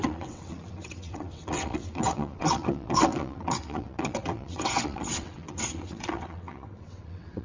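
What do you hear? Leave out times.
Hand ratchet with an 8 mm socket on an extension clicking rapidly as it backs out the two bolts holding a tail light housing.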